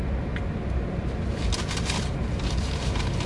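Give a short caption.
Steady low hum of a parked car idling with its air conditioning running, heard inside the cabin.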